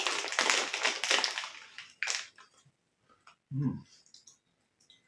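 Crinkly packet of pork scratchings rustling and crackling for about two seconds as it is handled, followed about 3.5 s in by a short, low 'mm'-like grunt.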